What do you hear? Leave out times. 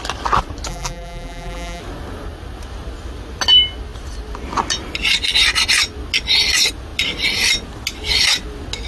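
Hardness-tester file scraped in a quick run of short rasping strokes along the edge of a freshly quenched steel knife blade, testing how hard the steel is. After a break, a steady low hum with several louder clattering knocks.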